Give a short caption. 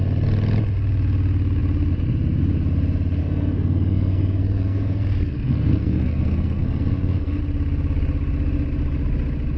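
Harley-Davidson V-twin motorcycle engine running, heard from the rider's seat, its rumble rising and falling as the throttle is opened and closed in slow traffic.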